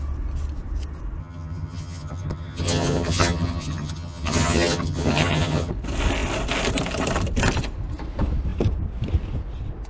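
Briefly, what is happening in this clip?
Rope and stainless fittings on a sailboat's traveller being handled as a traveller line is changed: scattered light clinks and knocks of shackles and blocks.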